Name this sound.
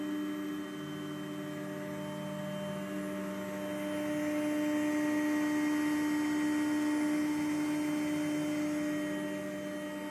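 CNC router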